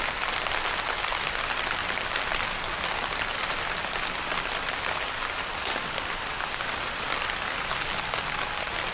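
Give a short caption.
Heavy rain falling: a steady hiss dotted with many sharp, irregular drop ticks.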